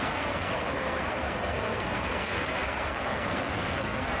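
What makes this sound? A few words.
waves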